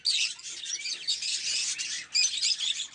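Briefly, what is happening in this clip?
A flock of caged rosy-faced lovebirds chattering: a constant stream of sharp, high, overlapping chirps.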